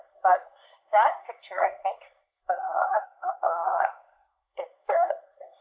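Speech only: a woman talking, with short pauses and a drawn-out stretch in the middle.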